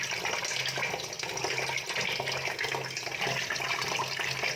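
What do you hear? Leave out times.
Water running and pouring steadily into a fish tub or pond, with a low steady hum beneath.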